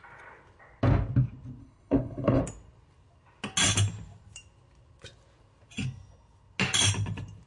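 A stainless steel measuring spoon knocking and clinking against a small stainless steel bowl: about seven or eight separate sharp metal strikes, the loudest about a second in, around four seconds in and about seven seconds in.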